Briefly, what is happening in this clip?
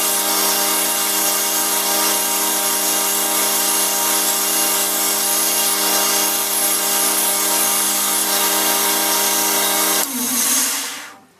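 A few light clicks and knocks.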